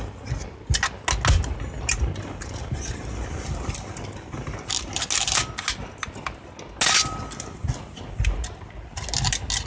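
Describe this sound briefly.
Canon A-1 35 mm SLR being loaded with film: a series of sharp mechanical clicks and clacks from the camera's body and mechanism, a few with a brief metallic ring, over the soft rustle of gloved hands and film.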